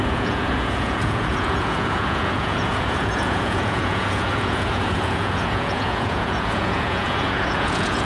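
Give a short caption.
Jet airliner engines heard from a distance at an airport.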